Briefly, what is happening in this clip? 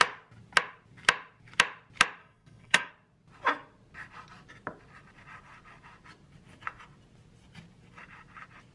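Chef's knife slicing button mushrooms and cherry tomatoes on a wooden cutting board.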